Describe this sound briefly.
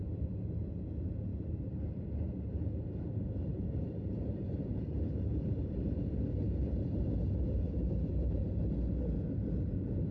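Freight train cars, covered hoppers and tank cars, rolling past on the rails with a steady low rumble that does not let up.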